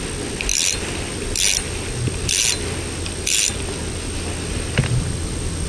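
Fishing line running against an ultralight spinning reel in four short rasping strokes about a second apart, as a jig is worked down the hole toward a pickerel. A single sharp click follows about five seconds in.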